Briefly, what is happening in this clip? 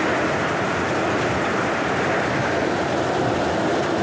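Kamdhenu maize sheller with a cob conveyor running steadily under load, a loud continuous mechanical rattle with shelled corn kernels pouring out of its chute.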